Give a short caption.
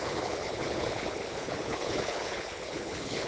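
Wind buffeting the microphone in irregular low gusts, over a steady rush of small waves on the water.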